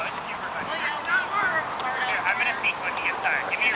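Several people's voices calling out and shouting, overlapping one another, over a steady background noise.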